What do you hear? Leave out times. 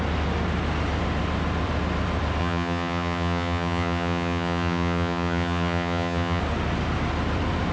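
Steady, loud drone of ship's engine-room machinery: a deep hum under an even mechanical noise, unchanging throughout.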